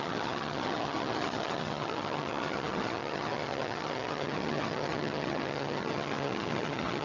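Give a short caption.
Steady rushing of river water spilling over a low weir and shallow rapids.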